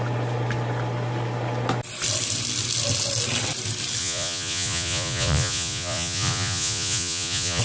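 A pot of soup bubbling at a boil with a steady low hum beneath it, then, a little under two seconds in, tap water running hard into a metal basin as whole fish are rinsed and rubbed by hand. The running water cuts off abruptly just before the end.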